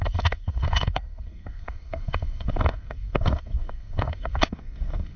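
Wind rumbling on an action camera's microphone, with irregular knocks and scuffs from the wearer moving on foot with his gear.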